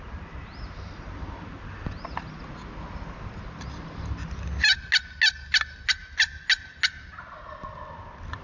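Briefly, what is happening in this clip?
Wild turkeys gobbling.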